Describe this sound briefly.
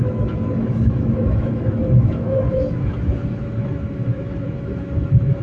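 71-911E City Star tram running on the rails.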